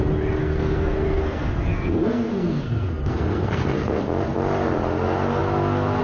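Kawasaki Z900's inline-four engine through its Mivv Suono Black muffler while riding: the note holds steady for a second or so, drops in pitch as the throttle is rolled off about two seconds in, then climbs again as the bike picks up speed, over a steady rush of wind and road noise.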